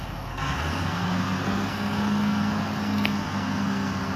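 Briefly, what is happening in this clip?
Diesel engine of a 2001 Case CX210 long-reach excavator, starting low.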